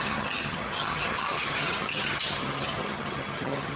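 Small scissors snipping through kraft-paper card, a handful of short, sharp cuts in the first half, then quieter handling of the paper.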